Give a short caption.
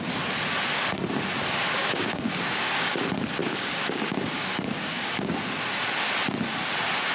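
Fireworks display.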